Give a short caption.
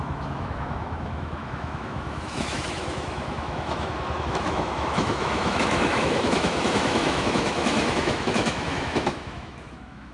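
Chichibu Railway electric commuter train passing below, its wheels clattering over rail joints and growing louder.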